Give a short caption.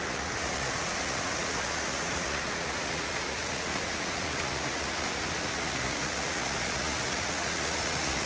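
A waterfall's falling water.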